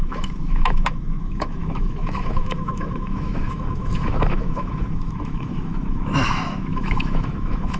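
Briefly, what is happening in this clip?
Water splashing and gurgling beside a wooden outrigger boat as a tuna is hauled aboard on a hand line.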